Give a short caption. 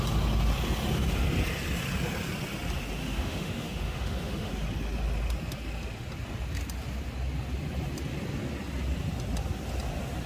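Street traffic.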